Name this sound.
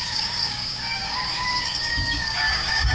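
rooster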